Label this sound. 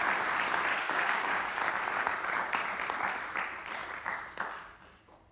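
applause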